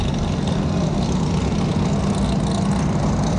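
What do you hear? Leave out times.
BMW E30's M20 straight-six engine and wind rush on the hood-mounted camera as the car runs down the straight.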